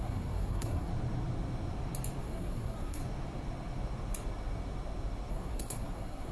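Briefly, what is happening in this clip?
Computer mouse button clicking: about seven short, sharp clicks at irregular intervals, some in quick pairs, as objects are selected and dragged. A faint low hum of room tone sits underneath.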